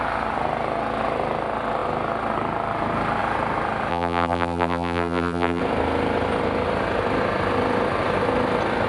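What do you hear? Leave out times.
Krisbow petrol generator's small engine running steadily, started again after its carburettor, gummed up from long storage, was cleaned.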